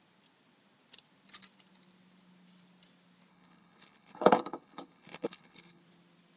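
Small plastic clicks and knocks of a Philips CD transport mechanism being handled and put back together by hand. A louder clatter of several quick knocks comes about four and a half seconds in.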